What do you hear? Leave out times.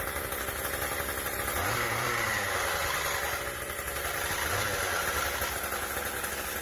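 Troy-Bilt TB80EC 27cc two-stroke string trimmer engine running, its revs rising and falling several times as the throttle is blipped. The engine runs but the trimmer head is not spinning at all: a fault in the gear head.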